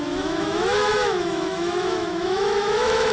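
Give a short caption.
Whine of a Blackout Mini H quadcopter's four T-motor 1806 2300 kV brushless motors and 5x4 propellers in flight, recorded up close by the onboard camera.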